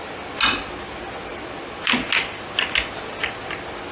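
Snooker shot: a sharp click of the cue striking the cue ball about half a second in, then two clicks of balls colliding near the middle and a few fainter clicks as the balls knock together.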